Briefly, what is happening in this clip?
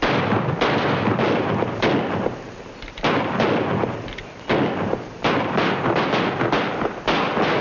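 Rapid gunfire from several rifles: sharp shots in quick, uneven succession, each with a long fading tail, often overlapping.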